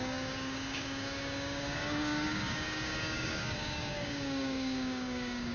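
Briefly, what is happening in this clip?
Sport motorcycle engine heard from the rider's seat.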